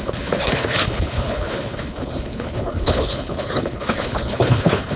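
Soft rustling and a few light knocks of hands rummaging through a packed subscription box.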